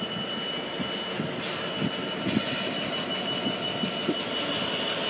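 Container freight train behind a Class 66 diesel locomotive (66504) passing at the platform. The wagons rumble steadily, with irregular clicks and knocks from the wheels over rail joints and a steady high whine over the top.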